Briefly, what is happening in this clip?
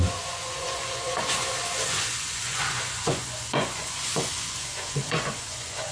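Diced pork frying in a Saladmaster stainless steel skillet with a steady low sizzle, stirred with a wooden spoon that knocks against the pan several times.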